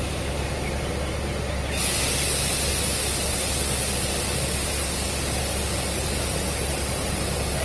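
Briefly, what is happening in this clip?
Standing stainless-steel passenger train with a steady low hum, and a long hiss of compressed air being let out of the brake system.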